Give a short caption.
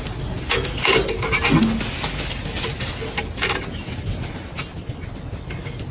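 Light metallic clicks and taps from hands fitting the gears and parts of a tractor engine's gear-type oil pump.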